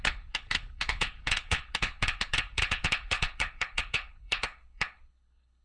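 Applause from a small group: sharp, separate hand claps at an uneven pace, stopping about four and a half seconds in.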